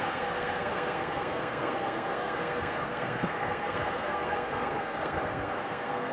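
RadRover electric fat-tire bike under way: wind and tyre rush with a steady whine from the drive.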